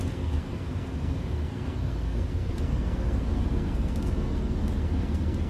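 Steady low rumble of a bus's engine and road noise, heard from inside the passenger cabin.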